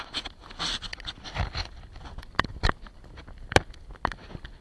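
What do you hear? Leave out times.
Close scraping and crackling rubs against the camera's housing, with many sharp taps scattered through.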